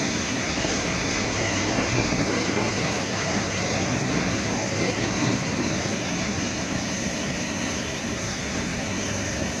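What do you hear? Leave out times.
Steady machinery drone of a quayside crane working a remote-controlled clamshell grab in a ship's bulk cargo hold.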